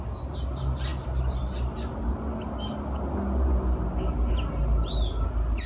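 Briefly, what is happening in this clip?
Small songbirds chirping.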